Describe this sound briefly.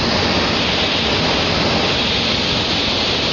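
Cyclone-force wind and heavy rain blowing steadily.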